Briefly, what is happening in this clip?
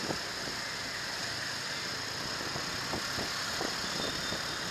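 Motor scooter running at low speed through town traffic: a steady engine hum with road noise, and a few light ticks.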